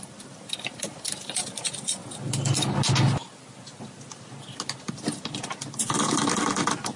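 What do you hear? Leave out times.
Small workshop parts being handled: scattered sharp clicks and taps.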